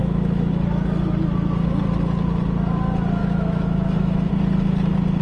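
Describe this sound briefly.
Motorcycle engine running at a steady cruising speed, a constant drone heard from the rider's seat.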